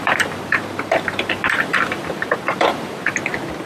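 Typing on a computer keyboard: faint, irregular keystrokes.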